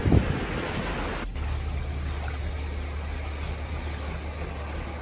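Floodwater rushing along a flooded street, a steady noisy wash with a low rumble underneath. There is a brief low thump near the start, and the sound changes abruptly about one and a half seconds in.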